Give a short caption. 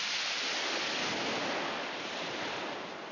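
Surf breaking and washing up a shingle beach, swelling and fading in slow surges.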